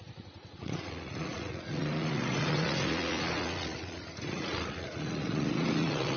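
Motorcycle engine ticking over at low revs, then pulling harder about half a second in. The revs rise and fall as the bike picks its way along a rutted dirt track.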